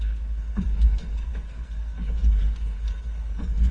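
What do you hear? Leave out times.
Low, uneven rumble of road and wind noise on a camera mounted at the back of a slowly moving SUV, with scattered light clicks and knocks from the hitch bike rack and the bike it carries as the vehicle rolls over alternating speed bumps.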